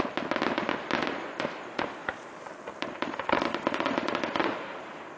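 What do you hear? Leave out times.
Aerial fireworks shells bursting: a rapid run of crackling bangs.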